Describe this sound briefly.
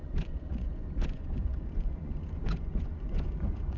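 Car cabin rumble while driving slowly over a rough gravel road, with a few sharp knocks and jolts from the bumps.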